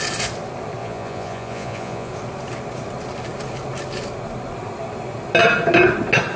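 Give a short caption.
Metal cookware clinking at the stove as dry spaghetti is dropped into a pot of boiling water and stirred with metal tongs.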